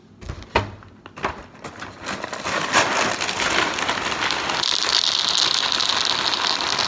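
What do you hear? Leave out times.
Plastic cereal bag being crinkled and handled.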